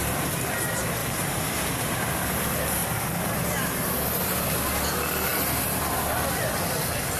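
Busy street sound: a steady low engine hum under the indistinct talk of people nearby.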